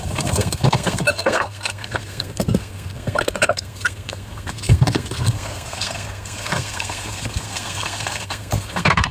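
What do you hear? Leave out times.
Kitchen prep sounds: scattered knocks and taps of a bowl and cookware set down on a wooden board.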